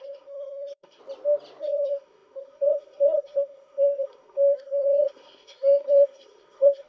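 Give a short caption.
Wood dove calling: a long series of soft coos on one low pitch.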